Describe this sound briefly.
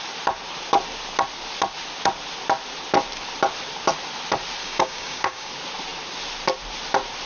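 A series of sharp strikes.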